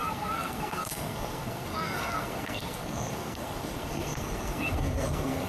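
Birds calling in the open air: a few short arching whistled notes at the start and again about two seconds in, with thin high chirps scattered through, over quiet outdoor background. A single sharp click comes about a second in, and a low rumbling noise swells near the end.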